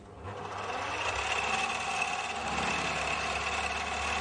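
Mini lathe switched on with a click, its motor and four-jaw chuck spinning up over about a second, then running steadily with a high whine.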